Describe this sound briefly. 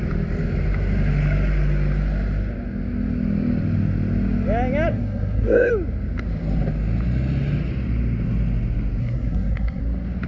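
A 1972 Volkswagen Beetle's air-cooled flat-four engine running, its pitch rising and falling as it is revved gently.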